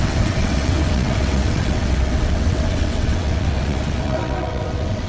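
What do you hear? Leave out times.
A CSX freight train passing close by: its diesel locomotives running and the wheels clattering over the rails.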